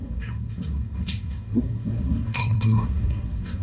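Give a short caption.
Metal spoons clinking and scraping against ceramic bowls in scattered light clicks.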